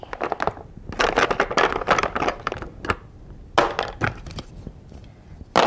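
Screwdrivers rattling and clacking in a clear plastic tool organizer as a hand rummages through it: a dense flurry of clatter in the first few seconds, then a few sharp single clacks.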